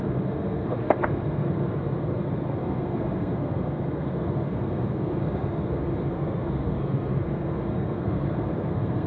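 Steady cockpit noise of an Eclipse 500 light jet in flight on approach: an even drone of its twin turbofan engines and airflow.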